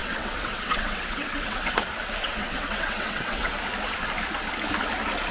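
Small mountain brook flowing and trickling steadily, with a single sharp click about one and a half seconds in.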